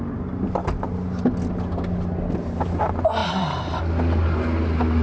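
Work van's engine idling with a steady low hum, with scattered knocks and rustles from someone climbing into the driver's seat and a brief hiss about halfway through.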